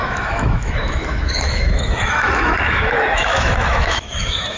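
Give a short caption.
Badminton rally on a wooden court: sharp racket hits on the shuttlecock and players' footfalls, with scattered voices in the background.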